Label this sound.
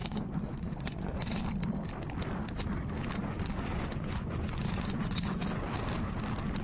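mountain bike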